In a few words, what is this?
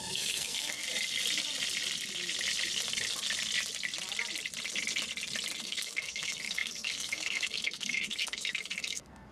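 frying oil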